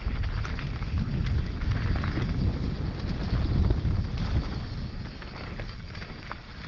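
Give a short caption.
Mountain bike riding down a dirt singletrack: tyres rolling over dirt and leaves.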